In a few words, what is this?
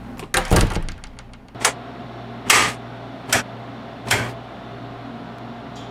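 light switch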